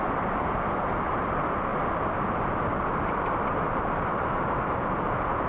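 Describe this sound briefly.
Steady rush of a brook flowing over rocks, an even unbroken noise.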